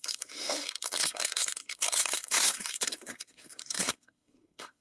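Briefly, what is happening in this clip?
A foil trading-card pack torn open by hand.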